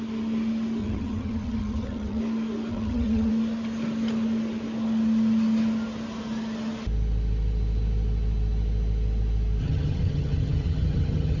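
Shop ambience with a steady hum; then, from about six and a half seconds in, the loud steady low rumble of a moving vehicle heard from inside its cabin.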